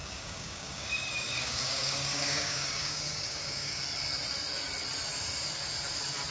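Custom six-rotor hexacopter's electric motors and propellers lifting off and climbing, a steady buzzing hum.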